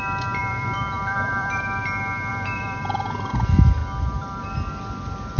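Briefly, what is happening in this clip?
Chimes ringing.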